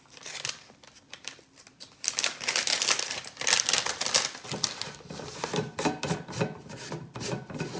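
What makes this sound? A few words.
plastic bag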